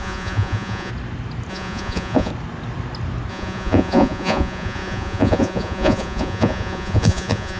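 Scattered clicks and knocks from scissors cutting and handling a rubber wire-hider strip against the windshield edge, bunched in the middle with one sharp knock near the end, over a steady low hum.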